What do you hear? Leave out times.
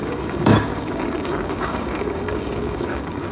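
Spaghetti in a creamy shrimp sauce simmering in a skillet while tongs turn it, a steady wet bubbling and stirring sound.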